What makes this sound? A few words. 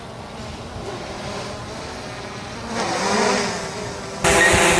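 drone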